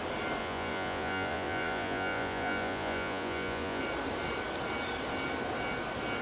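Steady railway-station background noise: an even rumble with a few faint, steady whining tones, and a single short click just after the start.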